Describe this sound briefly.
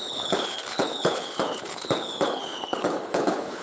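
Fireworks and firecrackers going off nonstop in a dense barrage of crackles and bangs.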